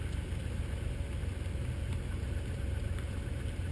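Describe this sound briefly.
Acura NSX's V6 engine running under steady road noise as the car drives.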